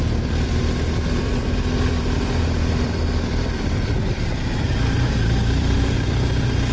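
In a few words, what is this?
motorcycle engine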